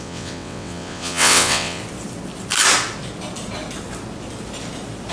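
Two short rips of a Velcro strip on a convertible soft top's fabric flap, about a second apart, the first a little longer than the second.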